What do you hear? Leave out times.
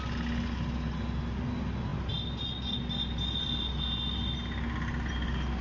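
Horizontal drilling rig's engine running steadily with a deep hum.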